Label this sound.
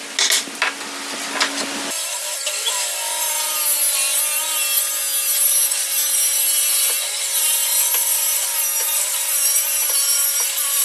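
circular saw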